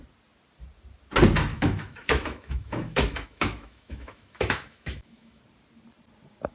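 A room door opening, with a quick, irregular run of knocks and thuds over a few seconds, then one short click near the end.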